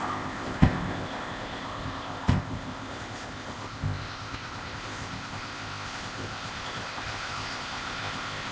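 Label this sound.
heavy machinery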